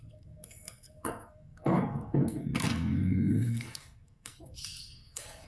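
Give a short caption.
Small screwdriver clicking and scraping against a circuit board and its metal frame as the board is worked loose, with scattered sharp clicks and handling noise.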